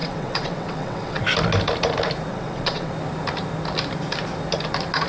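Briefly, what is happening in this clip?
Typing on a computer keyboard: irregularly spaced keystrokes.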